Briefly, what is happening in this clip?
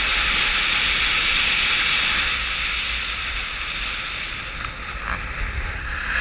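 Wind rushing over the microphone of a camera carried by a paraglider pilot in flight: a steady low rumble with a hiss that swells and fades.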